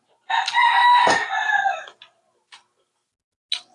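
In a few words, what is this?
rooster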